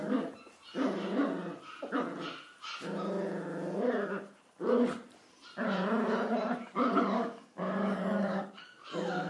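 Mudi puppy play-growling during a game of tug with a rope toy, in a run of long growls, each a second or so, with short breaks between.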